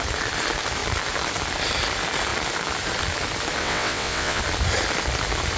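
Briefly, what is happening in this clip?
Steady rain falling: an even hiss that keeps up without a break.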